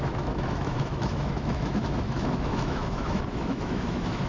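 Wooden roller coaster train running along its wooden track: a loud, steady rumble of the wheels, with a low hum that fades about three seconds in.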